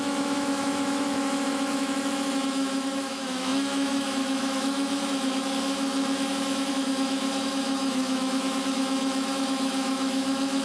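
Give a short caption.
Electric motors and propellers of a radio-controlled camera aircraft, heard from the camera on board: a steady buzzing hum made of several tones.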